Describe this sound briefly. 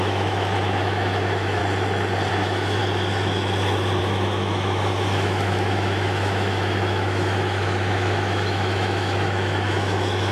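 Truck-mounted borewell drilling rig running steadily while boring a well, a constant low engine drone.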